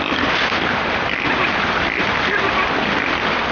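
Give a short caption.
Several wild boar grunting in short, irregular calls as a group moves through undergrowth.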